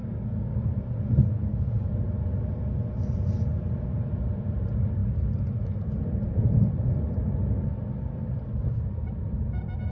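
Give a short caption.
Car driving on a highway: steady low road and engine rumble.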